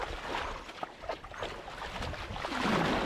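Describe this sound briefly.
Wind buffeting the microphone and water splashing against a moving boat.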